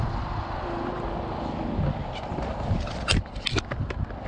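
Wind buffeting the camera microphone, with a quick cluster of sharp clicks and rattles a little past halfway as a tie-down strap and its metal hook are handled.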